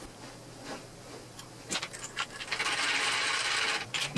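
Small metal parts clicking and scraping as the selector plate assembly is fitted onto an airsoft AK gearbox shell: a few light clicks, about a second of rapid scratchy ticking, then two sharper clicks near the end.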